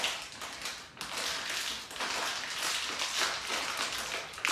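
Clear plastic LEGO parts bag crinkling and rustling in the hands as it is handled and opened, with small crackling taps throughout.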